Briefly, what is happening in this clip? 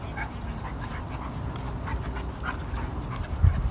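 A Dogo Argentino and a beagle play-fighting on grass: the sounds of two dogs wrestling.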